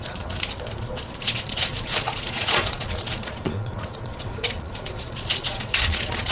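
Foil wrapper of a Fleer Ultra Spider-Man trading-card pack crinkling in the hands and being torn open: a run of short crackles and rips, loudest about two and a half seconds in and again near the end.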